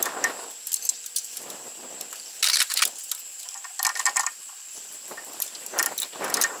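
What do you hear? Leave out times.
Hand tools working on an engine: scattered metal clicks and clinks of sockets, a ratchet and spanners, with two sharp louder knocks and a few short scraping sounds.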